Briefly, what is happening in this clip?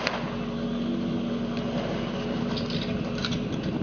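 Portable fire pump's petrol engine running steadily.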